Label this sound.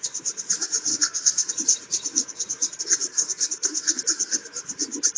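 scrubbing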